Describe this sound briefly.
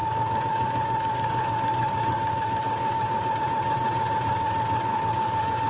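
Brother XR9550 computerized sewing machine starting up and sewing at a steady speed, stitching a decorative leaf stitch, with a steady high whine over a low hum.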